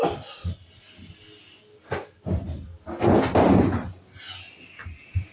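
Electrical cable rustling, scraping and knocking against the wooden floor joists as it is worked through holes overhead. The knocks are irregular, with a louder cluster about halfway through.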